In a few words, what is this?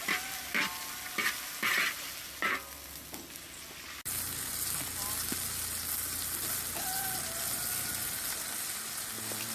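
frying food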